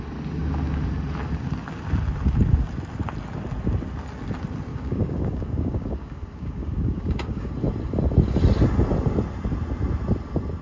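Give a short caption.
Gusty wind buffeting the microphone.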